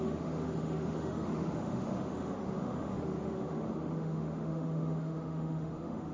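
Diesel engine of a Hitachi EG70R crawler carrier running steadily under load as the machine drives on its tracks through the river, its low hum growing stronger about halfway through.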